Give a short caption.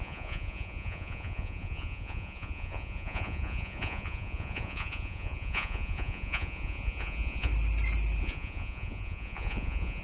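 Pickup truck towing a gooseneck trailer on a kingpin adapter while driving: steady engine and road rumble with a few sharp clicks and knocks from the truck and trailer.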